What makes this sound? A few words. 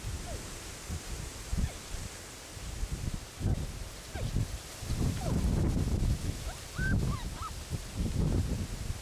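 wind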